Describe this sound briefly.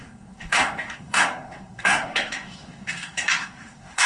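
Sharp metallic clicks and knocks, about a dozen at uneven intervals, from a bicycle's rear wheel being worked by hand to take out a buckle in the rim.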